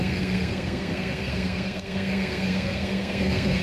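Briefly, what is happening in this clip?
Freight train of coal hopper cars rolling past at speed: a steady rumble of steel wheels on rail with rapid clicking over the rail joints.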